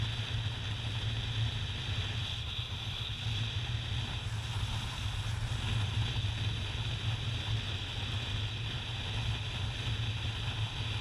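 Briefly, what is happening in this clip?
Motorcycle engine running at a steady cruise, a constant low drone under a steady rush of wind and road noise.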